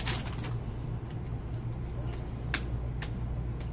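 Foil card-pack wrapper crinkling briefly at the start, then a few faint, sharp clicks as a stack of baseball trading cards is fanned and handled, the sharpest nearly three seconds in.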